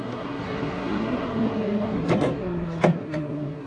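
A race car just after its engine has been switched off: a faint whir winding slowly down in pitch over a steady hiss, as something in the car spins down, with several sharp clicks in the second half.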